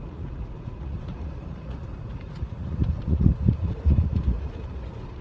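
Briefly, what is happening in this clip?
Low, steady rumble of a vehicle's engine and tyres as it drives slowly along a rough road.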